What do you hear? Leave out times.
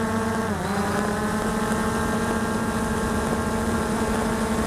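Ghostdrone 2.0 quadcopter's motors and propellers buzzing steadily in flight, a loud hum with a stack of overtones.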